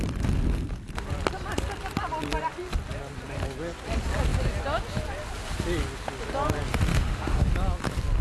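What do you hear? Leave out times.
Wind rumbling on the microphone over the chatter of a group of people talking as they walk.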